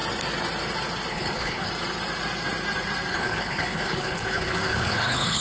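Vehicle winch on a UAZ off-roader running steadily under load, its cable dragging a buried DT-75 crawler tractor track up out of the soil. The sound swells louder about five seconds in.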